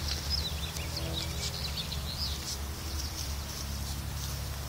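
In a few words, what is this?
bird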